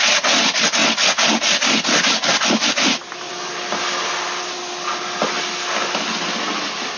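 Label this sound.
fret file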